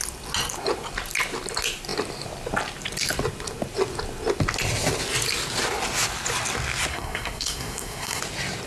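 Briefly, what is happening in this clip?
Close-miked chewing of egusi soup and rice: a steady run of sharp, wet mouth clicks.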